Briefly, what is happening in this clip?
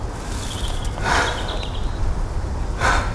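A man's heavy, distressed breathing.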